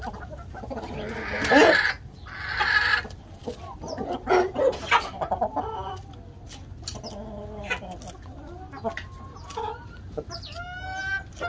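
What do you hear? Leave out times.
Hens clucking as they peck at a head of lettuce, mixed with sharp pecking taps on the leaves and ground.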